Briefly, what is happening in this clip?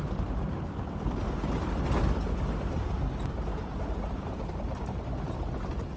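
Safari vehicle driving across grassland: a low rumble of engine and tyres.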